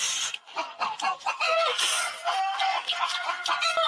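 Chickens clucking in a run of short repeated calls. A brief loud eating noise comes right at the start as a mouthful of rice is taken.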